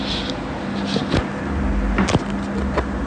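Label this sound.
clicks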